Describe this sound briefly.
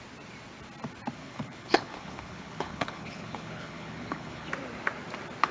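Tennis ball being hit by rackets and bouncing on a hard court: a run of short, sharp knocks.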